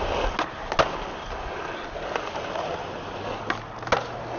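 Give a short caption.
Skateboard wheels rolling on rough asphalt, broken by a string of flatground flip tricks.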